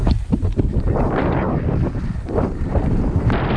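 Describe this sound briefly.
Mountain bike descending a muddy forest trail, heard from a helmet camera: wind buffeting the microphone over tyre noise on dirt, with frequent rattles, clicks and knocks from the bike over roots and bumps.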